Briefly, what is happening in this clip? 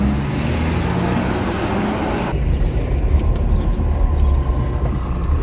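Car engine heard from inside the cabin, pulling away and accelerating. Its pitch climbs and drops back with each gear change.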